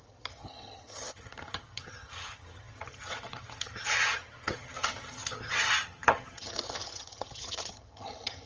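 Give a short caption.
A slice being cut from a baked pizza: the crust crunching and tearing in a few short, scratchy bursts.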